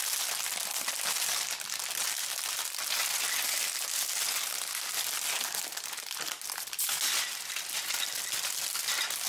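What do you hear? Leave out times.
Clear plastic parts bag crinkling steadily as hands pull it open and work through the parts inside.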